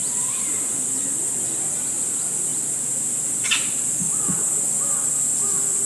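Steady high-pitched drone of insects, with a single short click about three and a half seconds in.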